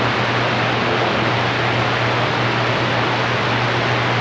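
Steady hiss of static from a CB radio's speaker on channel 28, with a low steady hum underneath. The incoming transmission cuts off just at the start, leaving the receiver open on band noise.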